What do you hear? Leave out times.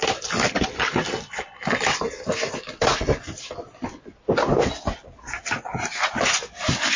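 Cardboard carton being handled and opened: irregular rustling and scraping of the cardboard and its flaps, with crinkling plastic wrapping and a few sharp knocks.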